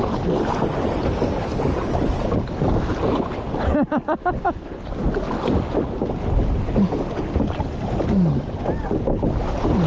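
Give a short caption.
Wind buffeting the microphone over water sloshing around a plastic sit-on-top kayak as it is paddled through choppy ocean waves.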